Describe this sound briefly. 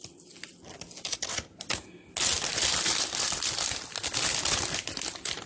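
Packaging crinkling and rustling as it is handled, in two bouts.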